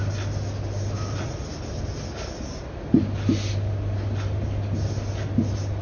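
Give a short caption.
Marker pen writing on a whiteboard, faint: soft scratching of the felt tip with a few light clicks as strokes begin, over a steady low hum.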